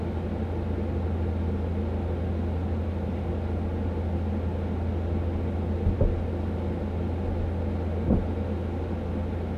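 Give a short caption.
A steady low mechanical hum, with a handful of short thumps scattered through it.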